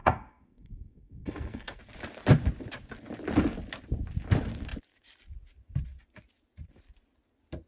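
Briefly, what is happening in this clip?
Hand tools striking wood.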